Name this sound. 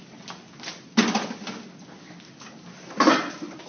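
knock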